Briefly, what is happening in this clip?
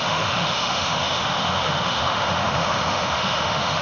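Airbus H225M Super Cougar helicopter running on the ground with its rotors turning: a steady, loud whine from its twin Makila 2A1 turboshaft engines over the noise of the rotors.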